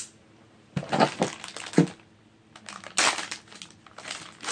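Thin plastic bag crinkling in irregular bursts as it is handled and cut open with a folding knife, after a single sharp click at the start.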